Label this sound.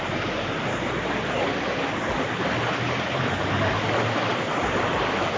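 fountain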